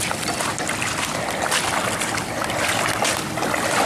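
Boot-foot chest waders wading into shallow water, with irregular small splashes and sloshes at each step.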